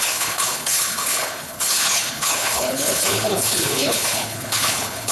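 Metal spatulas clacking and scraping on a steel teppanyaki griddle in rapid, repeated strokes as rice and vegetables are chopped and pushed across the hot plate.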